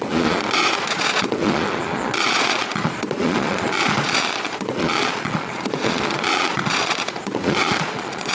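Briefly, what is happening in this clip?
Category 4 firework cake firing a continuous sequence of shots of red dahlia and titanium silver chrysanthemum.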